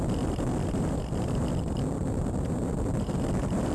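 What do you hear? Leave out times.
Steady rush of air buffeting the onboard camera's microphone on a Multiplex Cularis model glider in flight, with a faint high whine that comes and goes.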